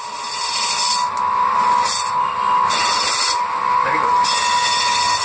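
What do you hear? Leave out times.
Electric chicken cutting machine running with a steady whine, its blades cutting through raw chicken pieces fed into the hopper. The cutting comes as rasping noise in several spells that start and stop.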